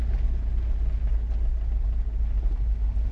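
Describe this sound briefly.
Road and engine noise inside a Ford truck's cab while driving: a steady low rumble.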